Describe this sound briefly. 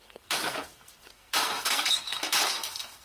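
Light clinks and ticks of broken glass being handled.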